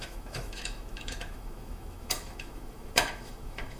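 Light, irregular clicks and taps of metal pedal parts and tools being handled. Two sharper clicks come about two and a half and three seconds in.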